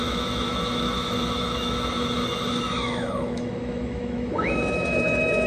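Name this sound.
CNC spindle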